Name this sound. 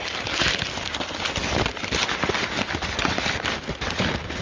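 packing wrap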